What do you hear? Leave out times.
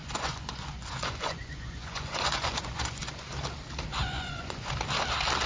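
Greater coucal chicks begging to be fed.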